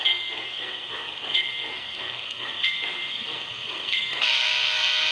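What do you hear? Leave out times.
Sound system of a model streamlined diesel passenger locomotive.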